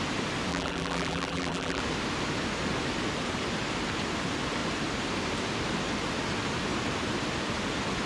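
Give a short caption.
A fast-flowing rocky river rushing steadily, running high after heavy rain.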